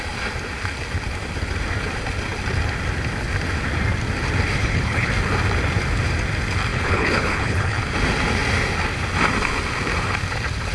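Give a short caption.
Skis sliding over packed snow, a steady hiss and scrape that swells briefly as the skier turns, with wind buffeting the camera microphone as a low rumble.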